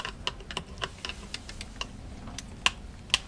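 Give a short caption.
Plastic cell covers being pried off a serviceable (non-maintenance-free) lead-acid boat cranking battery, to check the electrolyte.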